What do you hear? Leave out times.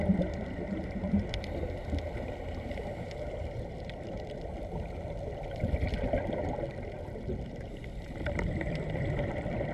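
Muffled underwater rumble and gurgling of air bubbles streaming from hose-fed Sea Trek diving helmets, heard through an underwater camera housing: a steady, churning low noise with occasional faint clicks.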